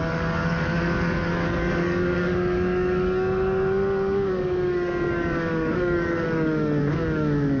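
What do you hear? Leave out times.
BMW S1000RR inline-four engine at race pace, heard from on board.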